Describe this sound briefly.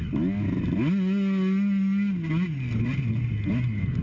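Kawasaki KX two-stroke motocross bike engine under hard riding, its revs repeatedly rising and dropping with throttle and gear changes.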